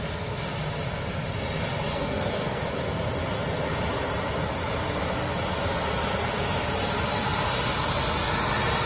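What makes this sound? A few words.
airliner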